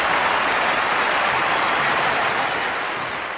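A large audience applauding, a dense steady clatter of many hands clapping that slowly dies down toward the end.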